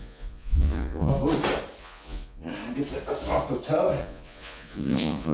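A tub surround wall panel being handled and set against the wall, with a few sharp knocks as it is pushed into place, under a man's low, mumbled voice.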